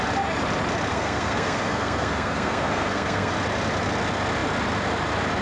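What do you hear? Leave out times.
Steady, unbroken noise of fire apparatus engines running at the scene, the level holding constant with no change in pitch.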